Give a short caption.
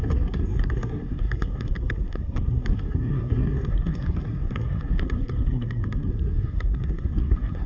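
Riding noise from a fat-tyre bike rolling fast over packed snow, picked up by the bike-mounted camera.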